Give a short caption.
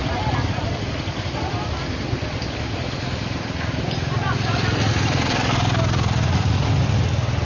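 Street ambience.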